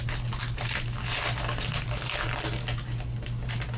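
Gold foil trading-card pack crinkling and tearing as it is peeled open by hand, in faint, irregular crackles.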